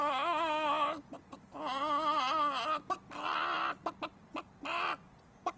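Hen-like clucking and squawking: a long wavering call that breaks off about a second in, a second drawn-out call, then a run of short clucks that die away about five seconds in.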